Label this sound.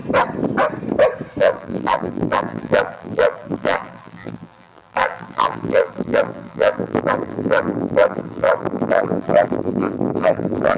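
dog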